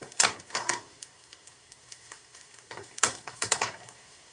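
Wooden cooking chopsticks clicking and scraping against a nonstick frying pan as they work a thin sheet of half-set egg, in two quick clusters of knocks, one near the start and one a little after the middle.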